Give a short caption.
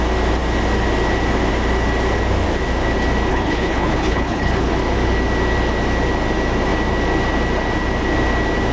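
Wood-Mizer sawmill and Baker edger running together: a loud, steady machinery din with a strong low hum.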